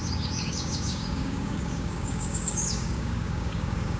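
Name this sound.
bird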